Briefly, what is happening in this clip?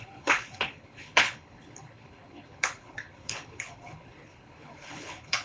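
A person eating with chopsticks: about eight faint, scattered clicks and mouth smacks with quiet gaps between them.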